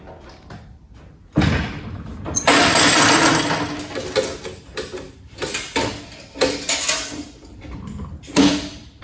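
Loose metal chain rattling and clinking as it is handled and hooked to the foot-lift pedal under a sewing machine table, with irregular handling noises and a sharp clank a little before three-quarters of the way through.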